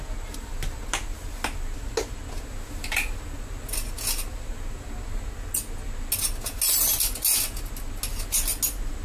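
Kitchen utensils being handled: scattered clicks and clinks of metal, then several short scraping or rustling noises, the loudest about six and a half seconds in.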